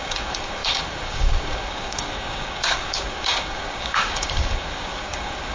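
Scattered keystrokes on a computer keyboard: a handful of sharp taps spread over the few seconds, the loudest about half a second in and between two and a half and four seconds in, with a couple of soft low thuds.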